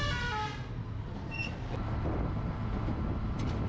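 Steady low rumble of a moving road vehicle heard from on board, with a horn playing a short falling tune of notes in the first second.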